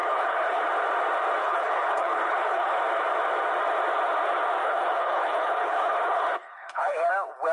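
Loud, steady FM static hissing from a 2 m ham radio transceiver's speaker on the ISS downlink frequency, in the gap after the astronaut says "over". Near the end it cuts off suddenly and the astronaut's voice comes through the radio.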